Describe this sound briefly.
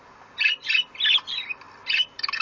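Parakeet chirping and chattering in quick runs of short, high chirps.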